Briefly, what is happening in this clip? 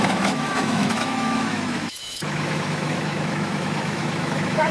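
Small tractor's engine running steadily while its front-end loader lifts a concrete slab.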